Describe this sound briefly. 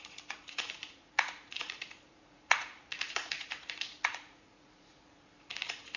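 Typing on a computer keyboard.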